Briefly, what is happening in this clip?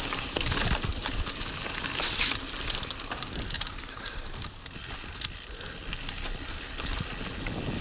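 Mountain bike riding fast down a dirt and gravel trail: wind rushing over the camera's microphone and tyres rolling, with frequent short clicks and rattles from the bike over bumps.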